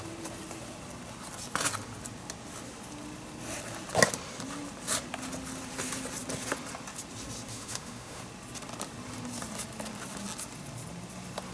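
Handwork relacing a Rawlings baseball glove: leather lace being pulled and worked through the glove's lace holes with pliers and a lacing needle, giving scattered small clicks, rustles and leather scrapes, the sharpest click about four seconds in.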